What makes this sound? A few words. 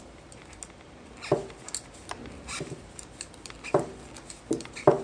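knitting needles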